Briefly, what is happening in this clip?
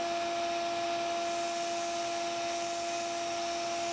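Grizzly belt sander's motor running with a steady hum while a vintage Wüsthof kitchen knife blade is ground on the belt.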